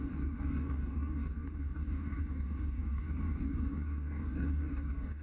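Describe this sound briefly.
Wind rushing over an action camera's microphone on a road bike descending at speed.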